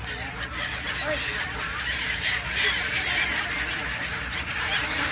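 A large flock of gulls calling over water, many harsh calls overlapping in a steady din that swells for a moment near the middle.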